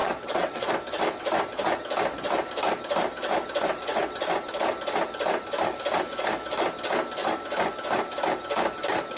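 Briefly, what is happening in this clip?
Janome electric sewing machine, fitted with a size 110/18 jeans needle, stitching slowly through six layers of fleece.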